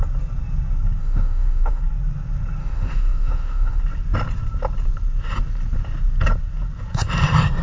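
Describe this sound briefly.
Gravity-driven mountain coaster sled running down its steel tube rails: a steady low rumble from the wheels, with scattered rattles and clacks.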